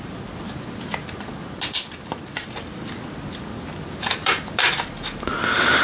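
Sharp metallic clicks and snaps of the thin tinplate body of a clockwork toy bus being prised apart by hand: two quick clicks about two seconds in, then a louder cluster a little after four seconds.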